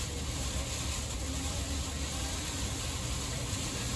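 Van driving through heavy rain, heard from inside the cabin: a steady low road-and-engine rumble under the even hiss of rain and tyre spray.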